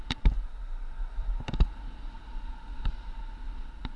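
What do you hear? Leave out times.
Wind and road rumble on the microphone of a camera riding along in traffic, with a faint steady whine.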